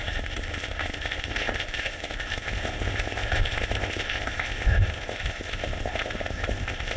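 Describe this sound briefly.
Underwater sound picked up by a submerged camera: a steady muffled water rumble.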